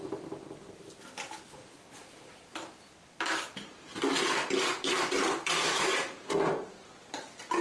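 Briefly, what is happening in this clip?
Irregular clinking and scraping of a spoon against the plastic tube of a grout gun and a plastic bucket as ready-mixed grout is scooped into the gun. The strikes come in uneven clusters.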